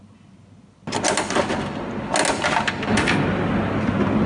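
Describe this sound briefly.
Coins clinking into the coin mechanism of a coin-operated bouncy ball vending machine.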